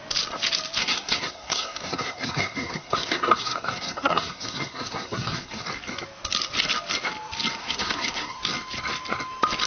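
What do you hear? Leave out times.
Stone pestle grinding on a flat stone grinding slab (batu giling), crushing shallots, green bird's eye chillies and spice paste: quick, repeated gritty scraping and crunching strokes of stone on stone.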